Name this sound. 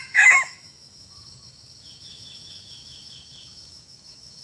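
rooster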